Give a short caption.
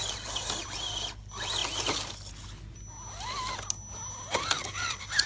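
Electric motor and drivetrain of an Axial Rubicon RC rock crawler whining in several short bursts, the pitch rising and falling with the throttle. A few sharp clicks from the tyres working over twigs and the log are mixed in.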